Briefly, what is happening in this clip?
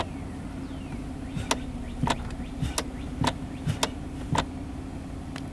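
Gear-shifter shift-lock mechanism of a 2011 Kia Sorento clicking each time the brake is pressed, with the engine idling.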